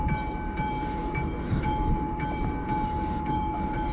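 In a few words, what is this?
crossing bell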